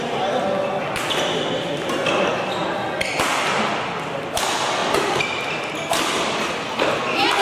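Badminton rally: racket strings striking the shuttlecock about every one to two seconds, with court shoes squeaking on the mat, over the chatter of spectators.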